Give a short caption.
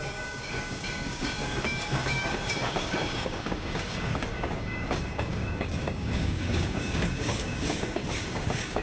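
Steam-hauled passenger train rolling past over a grade crossing: a steady rumble with many sharp wheel clicks as the cars pass.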